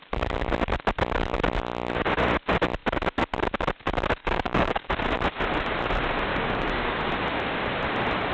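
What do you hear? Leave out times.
Steady rushing static with a buzz from an FPV drone's analog video link, recorded from the receiver during an indoor flight. It breaks off in many short dropouts as the signal cuts in and out.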